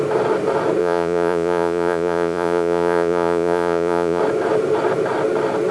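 Steady machine hum with a fast, even pulsing, about four or five pulses a second.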